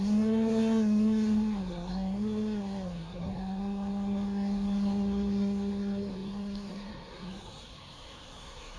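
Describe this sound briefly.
Radio-controlled Pitts biplane model's engine heard in flight.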